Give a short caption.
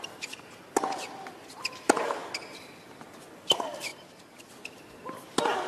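Tennis ball bounced on a hard court before a serve.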